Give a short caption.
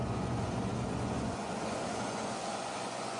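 Cummins QSL9 inline-six diesel of an Ingersoll Rand 12/235 towable screw air compressor running steadily, with a deep hum and a broad hiss of air and cooling fan.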